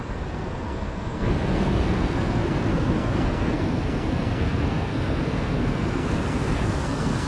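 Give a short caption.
Rushing water of a waterfall.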